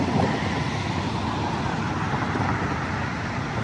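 Steady outdoor background noise: an even low rumble and hiss with no distinct events, of the kind distant road traffic makes.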